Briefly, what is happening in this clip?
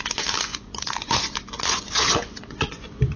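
Foil wrapper of a Pokémon Evolutions booster pack crinkling and tearing as it is opened and the cards are pulled out, in short, irregular rustles.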